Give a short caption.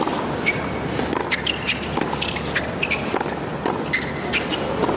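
Tennis rally on a hard court: repeated sharp strikes of racquets on the ball, mixed with players' shoes squeaking and scuffing on the court surface.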